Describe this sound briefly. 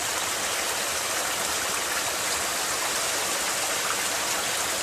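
Steady rush of spring water pouring from a bamboo pipe and running over rocks.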